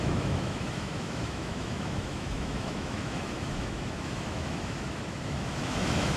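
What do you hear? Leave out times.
Ocean surf breaking on a beach.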